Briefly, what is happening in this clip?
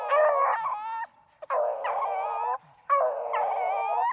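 Beagles baying.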